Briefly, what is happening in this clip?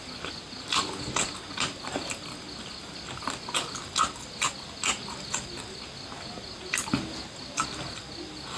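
Close-up eating sounds: a person chewing rice and grilled fish with sharp wet mouth clicks and smacks, over a faint steady high trill.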